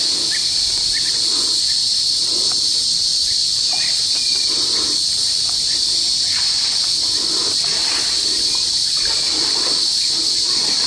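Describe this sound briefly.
Steady, high-pitched drone of an insect chorus, with irregular splashing and sloshing of water as an African elephant and her calf move in the shallows of a water hole.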